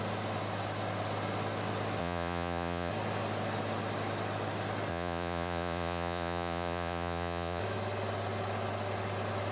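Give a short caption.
Truck-mounted water well drilling rig running steadily with a deep engine hum.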